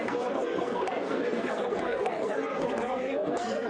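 A congregation praying aloud all at once, many voices overlapping into a steady, unintelligible din with no pauses.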